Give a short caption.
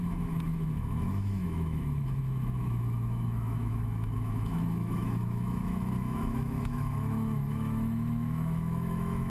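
Nissan 350Z's 3.5-litre V6, heard from inside the cabin, running hard on a race track.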